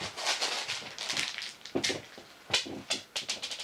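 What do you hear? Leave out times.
Irregular rustling, clicking and knocking of things being handled and moved about.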